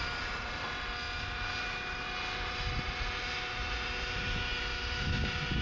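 Align 600 Nitro radio-controlled helicopter's nitro engine and rotors running as a steady, high-pitched whine of several held tones, over a low rumble that swells briefly near the end.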